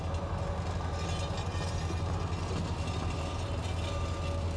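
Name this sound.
construction machinery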